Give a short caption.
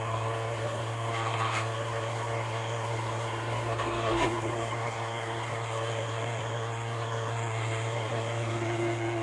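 Rice combine harvester on crawler tracks running: a steady diesel engine drone with machinery hum as it drives slowly.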